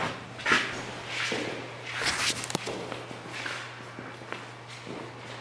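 Footsteps and clothing rustle: a few soft swishes and shuffles, with one sharp click about halfway through, over a low steady hum.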